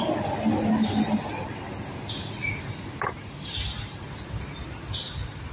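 Steady high insect trilling with short bird chirps now and then, and one light click about two and a half seconds in.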